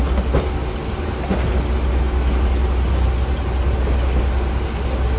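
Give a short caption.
Diesel locomotive engine running with a heavy, steady low rumble.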